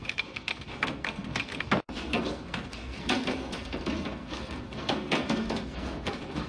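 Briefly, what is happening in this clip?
Hailstones pelting a window pane: a dense, rapid clatter of hard ticks on the glass.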